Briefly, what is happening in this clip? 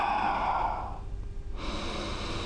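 A man breathing deeply and audibly through a held forearm plank.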